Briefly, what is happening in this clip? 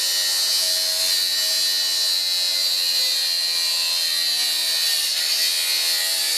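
Angle grinder with a cutting disc slicing through sheet steel.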